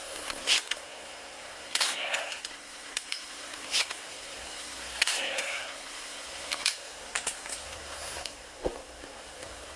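Toy double-barrel shotgun being fired and worked: a string of sharp plastic clicks and pops at irregular intervals, a few of them followed by a short rattle.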